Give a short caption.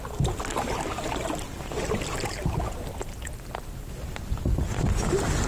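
Canoe being paddled in toward the bank: paddle strokes splashing and dripping, with scattered knocks against the hull.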